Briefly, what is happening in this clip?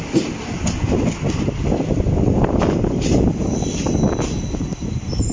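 Yellow Berlin U-Bahn small-profile train running past close by, its wheels clattering in quick clicks over rail joints and points under a steady rumble.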